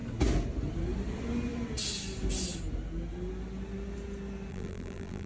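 Garbage truck engine running at raised revs, with a whine that rises and falls and then holds a steady pitch. A sharp knock comes just under half a second in, and two short hissing bursts about two seconds in.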